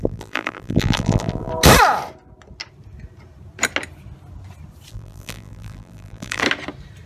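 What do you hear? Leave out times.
Metal tools knocking and clanking on a car's strut tower as the strut-mount nuts are undone.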